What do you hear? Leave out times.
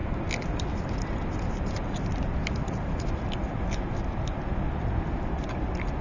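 Cat licking a lickable paste treat from a squeeze tube, with many short, wet smacking clicks of tongue and mouth scattered throughout. Under it runs a steady low rumbling noise.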